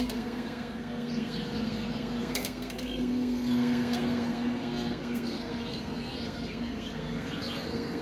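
A steady low engine-like hum under outdoor ambience, with light bird chirps. A couple of sharp metal clinks, near the start and about two and a half seconds in, fit a spoon striking a steel mixing tin.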